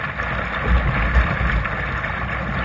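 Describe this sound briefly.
Water rushing and splashing along the hull of a Sunfish sailing dinghy under way.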